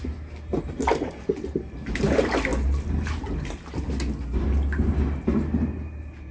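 Geese dabbling and splashing their bills in a plastic tub of water, irregular sloshes and splashes, busiest in the middle, over a steady low hum.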